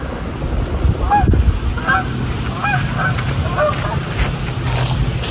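Geese honking in a series of short calls, about two a second at times. A single thump about one and a half seconds in.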